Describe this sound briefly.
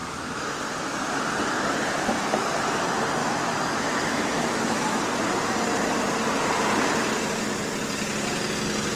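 Alexander Dennis Enviro400 double-decker bus engine idling with its hydraulic cooling fan whirring; the fan cuts out.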